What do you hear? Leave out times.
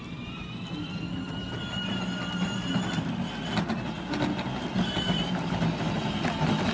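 Children's electric ride-on toy Jeep driving over paving stones: a steady whine from its motor and gears, with the rumble of its plastic wheels, getting louder as it comes closer.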